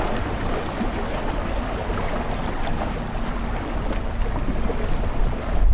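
Water sloshing and lapping against a kayak's hull, with wind on the microphone that swells into a low rumble near the end.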